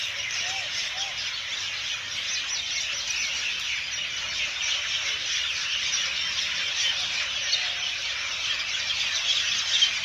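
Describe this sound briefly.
A steady, dense, high-pitched outdoor chorus of many small chirping animals.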